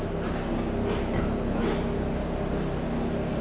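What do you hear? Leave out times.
Steady machine drone with a low hum from pig-barn equipment.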